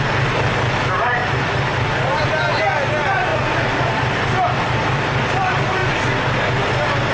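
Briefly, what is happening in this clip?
Steady low drone of a fishing boat's engine, with indistinct voices over it in places.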